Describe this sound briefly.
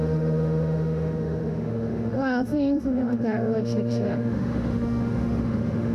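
Sport motorcycle engine running at a steady cruise in freeway traffic, heard from the rider's camera over road and wind noise.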